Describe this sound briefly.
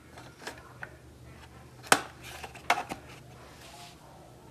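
Hard plastic fire alarm horn/strobe housings clicking and knocking against each other as they are picked up and handled, in a few scattered clusters.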